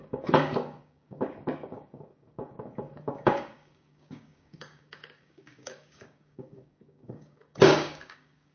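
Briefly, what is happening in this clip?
Metal engine parts clinking and knocking as a homemade five-cylinder radial engine is taken apart by hand, its pistons, connecting rods and master rod lifted off the crankshaft. Irregular clanks.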